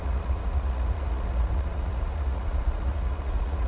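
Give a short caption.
Skoda Octavia II's 1.9 TDI four-cylinder diesel engine running steadily as the car drives, heard from a camera mounted outside on top of the car, with heavy wind rumble on the microphone.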